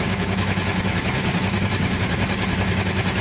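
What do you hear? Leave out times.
1979 Peterbilt 359 semi truck's diesel engine idling steadily just after start-up.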